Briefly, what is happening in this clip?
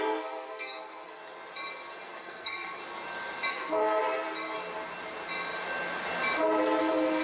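Amtrak Pacific Surfliner train sounding its horn in the grade-crossing pattern: two long blasts, a shorter one.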